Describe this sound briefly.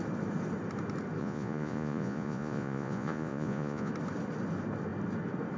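200 Series Shinkansen running at speed, heard inside the passenger car as a steady, even rumble.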